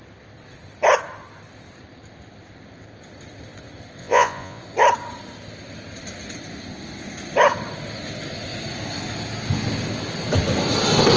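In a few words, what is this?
train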